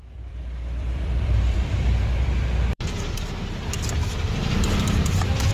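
Steady low rumble of street traffic fading in. About three seconds in, a metal spoon starts clinking and scraping against a stainless steel bowl as chopped pork sisig is tossed, with the traffic rumble going on underneath.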